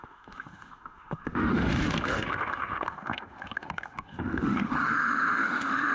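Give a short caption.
Scuba regulator breathing underwater.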